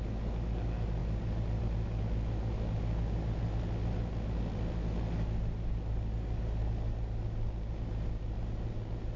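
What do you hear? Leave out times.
Carrier dual-circuit rooftop air conditioner running, its two condenser fans blowing steadily right beside the microphone over the low, steady hum of its hermetic compressors.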